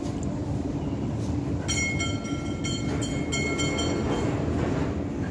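Steady low rumble with a constant hum, likely a passing vehicle or machine. About one and a half seconds in, a high steady whistling tone joins it for a couple of seconds.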